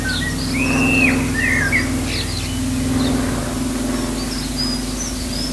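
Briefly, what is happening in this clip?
Songbirds singing and chirping with short calls throughout, over a steady low hum, with irregular low rumbles now and then.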